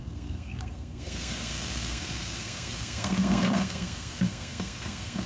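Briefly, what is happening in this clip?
Baking soda shaken from a cardboard box into a plastic bucket of spent battery acid.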